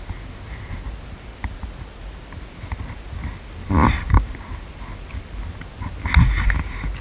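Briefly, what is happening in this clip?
Action camera being handled, with a few knocks and rubs.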